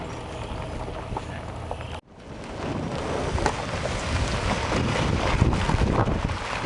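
Ford Ranger pickup truck driving, a steady rumble of engine and road noise with wind buffeting the microphone. The sound cuts out for an instant about two seconds in, then picks up again.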